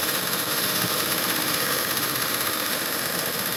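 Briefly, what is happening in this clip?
Sewing machine doing embroidery, running steadily at speed with the needle going up and down in a fast, even chatter as it stitches red thread into cotton saree fabric.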